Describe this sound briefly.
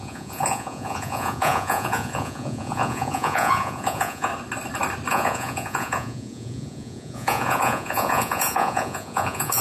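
A glass stirring rod clinking and tapping irregularly against the inside of a glass beaker while copper sulphate crystals are stirred into water to dissolve them.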